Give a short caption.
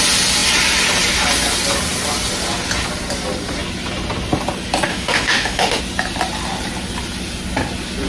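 Seasoned shrimp dropped into a hot wok with chopped vegetables, sizzling.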